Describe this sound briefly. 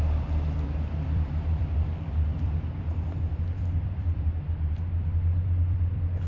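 A steady low engine rumble with a faint hum.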